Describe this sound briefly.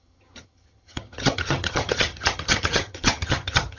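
A deck of tarot cards shuffled overhand in the hands, the cards flicking and slapping against each other in rapid runs of small clicks. Three spells of shuffling, with short pauses between them.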